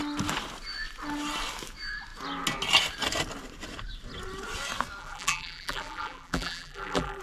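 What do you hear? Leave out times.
Pickaxe and shovel striking and scraping dry, stony ground while a hole is dug, a string of sharp knocks and scrapes.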